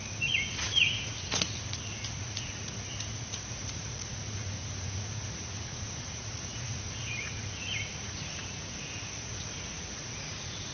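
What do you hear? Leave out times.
Outdoor ambience of birds and insects: a steady high-pitched insect drone.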